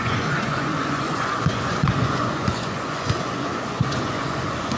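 A football being kicked in play: a few sharp thumps over faint background noise, two close together about two seconds in and fainter ones later.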